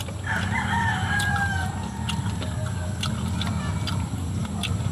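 A rooster crowing once, starting about half a second in and lasting about a second and a half, with small mouth and eating clicks close to the microphone scattered through.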